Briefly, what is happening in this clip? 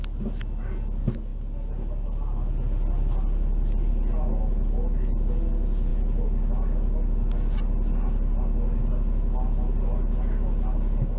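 Double-decker bus's diesel engine idling while the bus stands at a stop, a steady low hum heard from the upper deck.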